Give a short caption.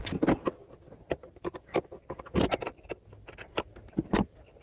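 Pliers and metal hose clamps clicking and clinking as rubber pipes are worked loose in an engine bay. The taps come irregularly.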